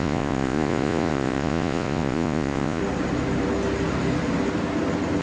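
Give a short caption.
Steady mechanical hum with a constant low drone that holds level and does not vary.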